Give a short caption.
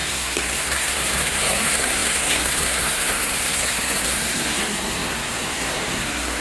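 Steady rushing noise, water-like.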